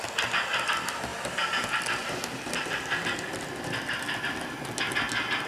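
HO scale model train running on layout track, its wheels clicking and rattling over the rails in repeated bursts about once a second.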